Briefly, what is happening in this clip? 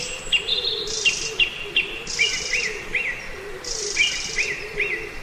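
Woodland birds singing: several birds giving short repeated chirps and whistled notes, with bursts of high, thin trilling between them.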